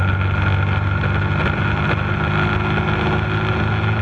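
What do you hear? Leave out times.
Bullit Hunt 125 cc motorcycle engine running while riding.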